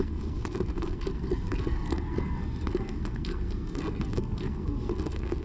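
Footsteps on a dirt road, an irregular tapping about one or two steps a second, over a steady low rumble.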